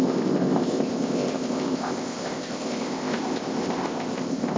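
Steady rumble of a motor vehicle on the move, with wind buffeting the microphone.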